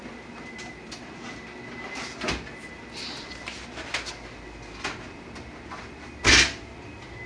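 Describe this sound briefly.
Scattered light knocks and rustles of handling.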